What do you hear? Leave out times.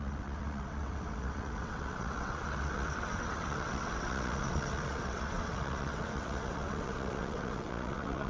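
Steady low rumble of engine and tyre noise heard from inside a vehicle driving along a paved road.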